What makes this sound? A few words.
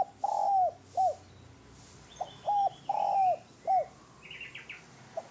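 spotted dove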